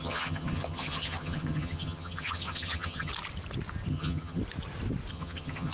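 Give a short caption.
Hands and bare feet working in soft, wet mud: irregular wet squelches, slaps and small splashes.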